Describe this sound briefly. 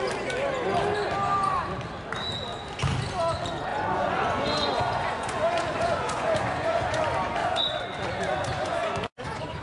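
Indoor volleyball play: volleyballs being struck and bouncing in scattered sharp knocks, with short high sneaker squeaks on the court floor and players' shouts and chatter throughout.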